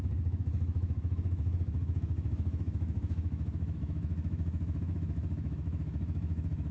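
Dirt bike engine idling steadily, just after the bike has been washed and started so that it runs for a while.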